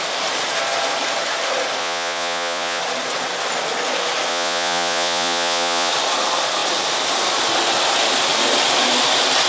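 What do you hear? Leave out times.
Lionel O-gauge toy trains running on three-rail track.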